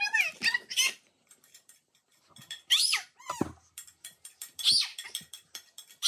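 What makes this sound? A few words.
pet whine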